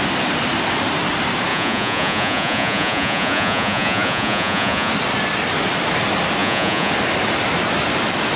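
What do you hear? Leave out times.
Waterfall pouring down a rock face: a loud, steady rush of falling water.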